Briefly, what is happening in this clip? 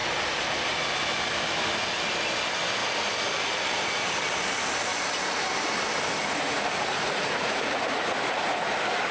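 A diesel-hauled passenger train passing, the coaches' wheels running over the rails in a loud, even rumble with a faint high squeal.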